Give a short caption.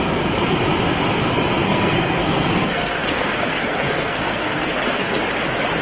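Rushing water of a waterfall and a fast, foaming stream in full spring flow, steady and changing abruptly in character several times.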